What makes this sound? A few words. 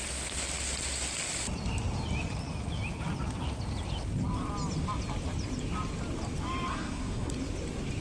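rain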